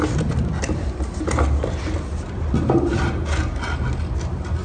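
Rough stone fountain pieces scraping and knocking together as the top section is worked down into the basin over the pump, with sharper knocks about one and a half and three seconds in, over a low steady hum.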